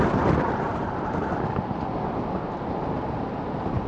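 Wind rushing over an exterior-mounted microphone, with tyre and road noise from a truck rolling along a gravel road.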